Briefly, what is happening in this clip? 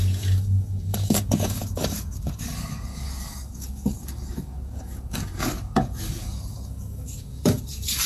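Handling noise from a phone camera moving through a cramped space.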